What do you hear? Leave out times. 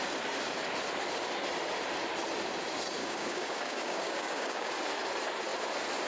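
Freight train of tank cars rolling past close by: a steady, loud noise of steel wheels running on the rails, with a clatter as the wheels pass over the rail joints.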